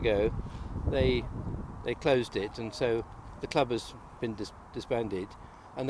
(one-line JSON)
{"title": "Efford Walk Two: Unity park - Unity park", "date": "2010-09-24 17:14:00", "latitude": "50.39", "longitude": "-4.11", "altitude": "99", "timezone": "Europe/London"}